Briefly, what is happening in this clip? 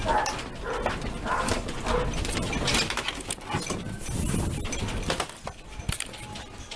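A house shaking in a major earthquake: many sharp rattles and knocks from loose objects and the structure, over a steady low rumble.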